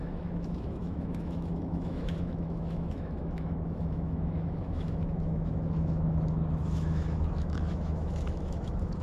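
Scraping and crackling as a climber's hands, arms and feet shift on rough tree bark and brush against twigs and leaves, with scattered short clicks. A steady low hum runs underneath.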